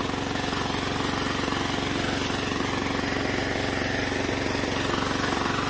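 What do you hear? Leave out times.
Walk-behind power tiller's small air-cooled engine running steadily under load, loud and rattling, as its rotary tines churn through orchard soil.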